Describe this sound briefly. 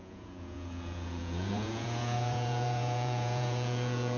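Small petrol engine of a yard tool running loudly at a steady high speed.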